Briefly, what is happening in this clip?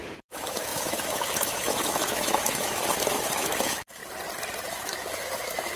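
Small mountain creek trickling and flowing over rocks and through vegetation.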